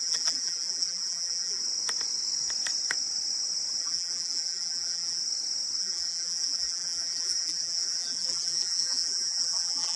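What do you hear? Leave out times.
A steady, high-pitched drone from a chorus of insects.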